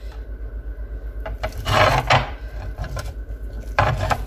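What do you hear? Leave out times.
Bare hands squishing and kneading a sticky, gooey mashed plantain dough in a glass bowl, rubbing and squelching in irregular bursts.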